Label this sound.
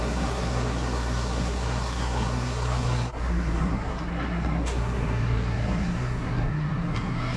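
power buggy engine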